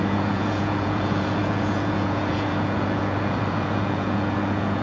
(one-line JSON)
{"title": "Frimmersdorf, Kraftwerk", "date": "2011-10-03 14:50:00", "description": "Frimmersdorf powerplant, sound of generators", "latitude": "51.06", "longitude": "6.58", "altitude": "71", "timezone": "Europe/Berlin"}